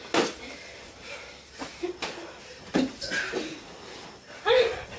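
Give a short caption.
People wrestling in play: scuffling, slaps and bumps mixed with laughter and shouts, in a small room's echo.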